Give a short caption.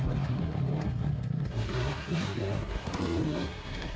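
Enduro motorcycles revving hard through a dirt forest trail, engine pitch rising and falling with each burst of throttle as several riders pass in turn, with the rear tyres spraying dirt and stones.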